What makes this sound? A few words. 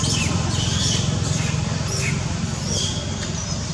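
animal calls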